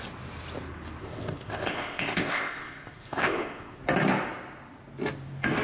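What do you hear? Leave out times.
Metal parts being handled in a machine shop: a string of separate clanks and knocks, some ringing briefly, over a low steady hum.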